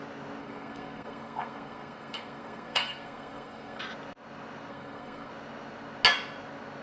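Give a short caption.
Small dishes and utensils clinking against a metal saucepan as the tare ingredients are tipped in: about half a dozen sharp clinks.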